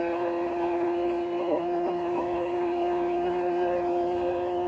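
Yamaha Chappy 50 moped's small single-cylinder two-stroke engine running at a steady, unchanging pitch while the moped cruises at about 40 km/h.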